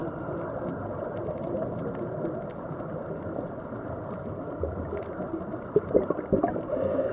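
Underwater ambience on a coral reef: a steady, muffled low rush of water with faint scattered clicks, and a few dull knocks about six seconds in.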